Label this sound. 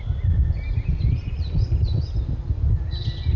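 birds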